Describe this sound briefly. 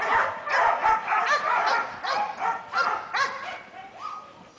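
Excited dog yipping and whining over and over.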